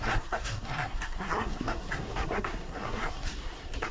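Felt-tip marker writing on a paper pad: a faint run of short, scratchy strokes, several a second, as words are written out.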